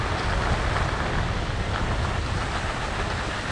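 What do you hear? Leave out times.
Wind buffeting the microphone of a camera on a downhill skier, mixed with the steady hiss and scrape of skis gliding over groomed snow.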